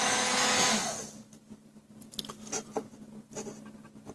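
Hot-air blower running, used to shrink the battery's plastic wrap, switched off about a second in and spinning down. Then faint clicks and taps as the lithium battery cell is handled.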